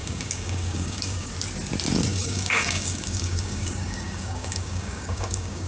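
Cumin seeds sizzling in hot oil at the start of a tempering, with scattered small pops and crackles.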